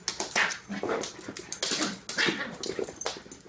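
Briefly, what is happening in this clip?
A puppy and a giant poodle playing.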